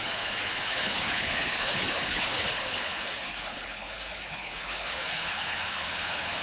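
Duramax 6.6 L V8 turbodiesel idling steadily, under a loud even rushing noise that dips briefly in the middle.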